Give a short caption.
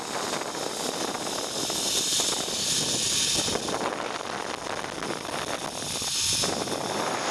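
Zipline trolley pulleys running along the cable, a loud steady whirring mixed with wind rushing over the microphone.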